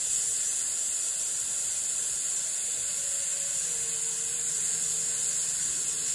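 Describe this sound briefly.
A man holding a long, even hiss through his teeth, the breath-support exercise of letting air out slowly and steadily for breath management.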